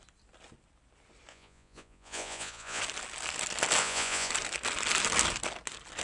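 Clear plastic towel packaging crinkling as it is handled and opened, loud and continuous for about four seconds from roughly two and a half seconds in, with softer rustling before and after.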